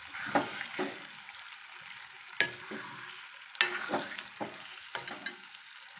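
Metal spoon stirring kadai paneer in a metal kadai, scraping through the gravy and knocking against the pan, with two sharp clinks about two and a half and three and a half seconds in. Under the stirring the simmering gravy sizzles softly and steadily.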